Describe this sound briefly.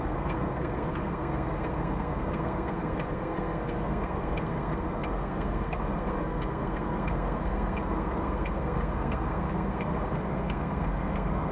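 Semi-truck's diesel engine running at low speed in the cab during slow manoeuvring, with a steady fast ticking throughout.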